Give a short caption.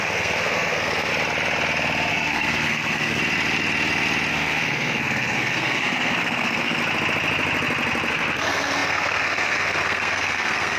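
Single-cylinder diesel engine on a mobile concrete hollow block machine running steadily, with a loud metallic rattle from the vibrating steel mould and frame. The tone changes abruptly a few times.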